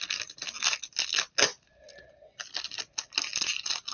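Soccer trading-card pack being torn open by hand, its wrapper crackling and crinkling in quick irregular bursts, with a short lull about two seconds in.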